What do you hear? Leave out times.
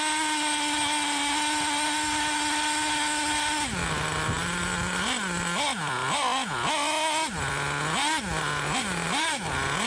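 Small nitro-fuelled RC engine running hard, close to the microphone.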